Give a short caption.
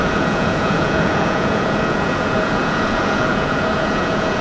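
Steady jet-engine noise of airliners: a broad rushing sound with several high whining tones held throughout, easing slightly in level.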